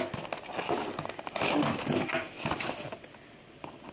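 A small cardboard toy box being handled and worked open: a run of short scrapes, taps and crinkles for about three seconds, then quiet.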